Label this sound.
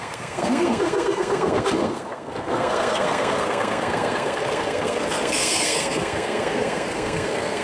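van engine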